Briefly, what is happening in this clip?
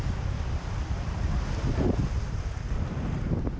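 Strong wind buffeting the microphone aboard a sailboat under way in a fresh breeze, a steady loud rumble, with water rushing past the hull.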